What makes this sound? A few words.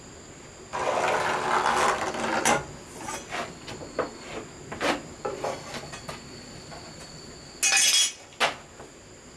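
saw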